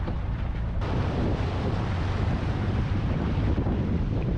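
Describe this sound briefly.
Toyota 4x4 driving slowly over a wet, rocky trail, its engine giving a steady low drone.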